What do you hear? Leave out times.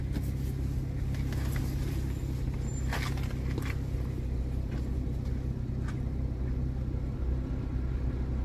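Car engine idling steadily, heard from inside the cabin as a low, even hum.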